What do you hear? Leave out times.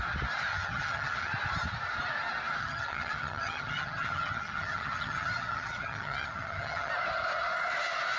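A huge flock of snow geese calling all at once: a dense, unbroken din of many overlapping honks.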